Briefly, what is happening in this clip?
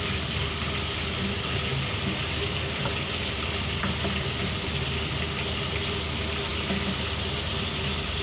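Hilsa fish frying lightly in oil in a pan.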